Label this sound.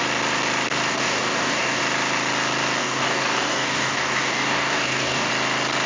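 dragster engine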